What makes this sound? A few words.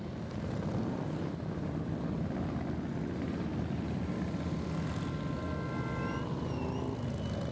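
motorcycles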